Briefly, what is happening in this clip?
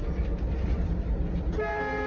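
Inside the cab of a WDG-3A diesel locomotive under way: a steady low engine rumble.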